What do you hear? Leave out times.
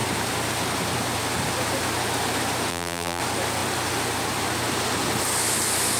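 Floodwater rushing and churning through a concrete bridge opening.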